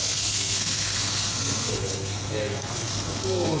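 Handheld sprayer at a shampoo basin spraying water onto a customer's hair in a steady hiss, switching on abruptly at the start.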